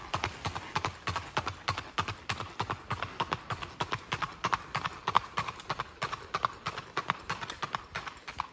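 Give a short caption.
Hoofbeats of a gaited Missouri Fox Trotter horse under saddle on a paved road.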